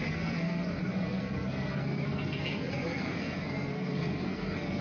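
An engine running steadily with a low, even hum over general outdoor noise.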